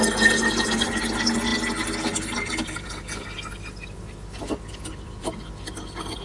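Liquid poured from a plastic measuring jug into a plastic bottle, the filling sound rising slightly in pitch as the bottle fills. The pour trails off about two and a half seconds in, followed by a few small clicks.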